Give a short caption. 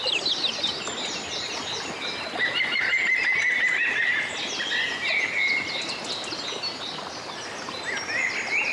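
Several songbirds singing in overlapping phrases of trills and chirps over a steady background hiss.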